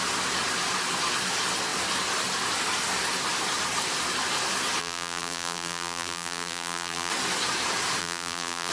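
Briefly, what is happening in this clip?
Steady rush of a running shower, the water hissing at an even level throughout.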